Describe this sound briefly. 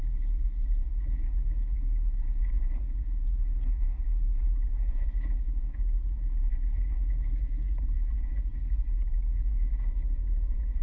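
Outboard motor of a fishing boat running steadily, a constant low rumble with a faint steady whine above it.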